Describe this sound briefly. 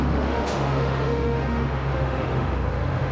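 Street traffic and vehicle engine noise.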